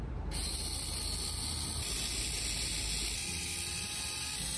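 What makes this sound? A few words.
spray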